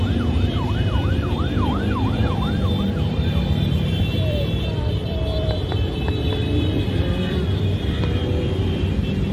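A large mass of motorcycles passing on a highway, their engines blending into a loud steady drone. Between about half a second and two and a half seconds in, a quick rising-and-falling wail repeats several times over the engines.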